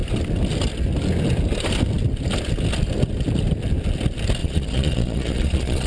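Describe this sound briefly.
Mountain bike rattling and crunching at speed down a rough dirt and gravel trail, with many small knocks and clatters from the bike and heavy wind rush on the microphone.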